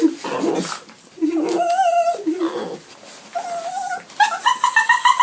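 Small shaggy dog whining: a few drawn-out, wavering whines, then a quick run of short whimpering yips, about five a second, near the end. It is whining to be taken out for a walk.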